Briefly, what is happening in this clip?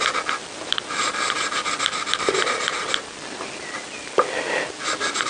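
Valve being hand-lapped into its steel seat on a Honda CBR1000F cylinder head: a suction-cup lapping stick spun back and forth between the palms grinds the valve face against the seat with fine grinding paste. It makes a gritty, scratchy rasping in several bursts of rapid strokes with short pauses between.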